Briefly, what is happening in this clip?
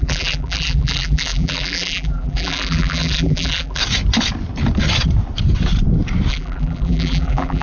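Steel pointing trowel scraping mortar off a bricklaying trowel and pressing it into a brick joint to pack it tight: a run of short, quick rasping strokes over a low rumble.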